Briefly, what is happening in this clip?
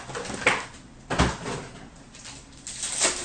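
Hands handling a trading card box, packs and cards: a string of separate rustles, paper-and-cardboard scrapes and light taps.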